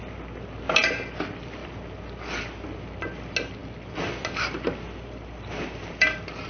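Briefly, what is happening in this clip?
A metal spoon stirring boiling vegetables in an aluminium pot, scraping and clinking against the pot's side now and then, over the steady bubbling of the boil.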